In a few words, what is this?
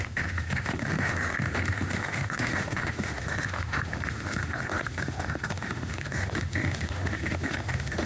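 footsteps in snow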